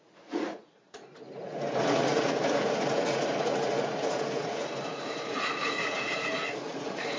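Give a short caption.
A few knocks of things set down on a wooden workbench.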